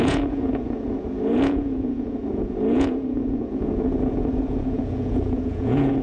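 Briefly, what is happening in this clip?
2018 Chevrolet Camaro SS's 6.2-litre LT1 V8 through its stock NPP dual-mode exhaust with the valves open in Track Mode.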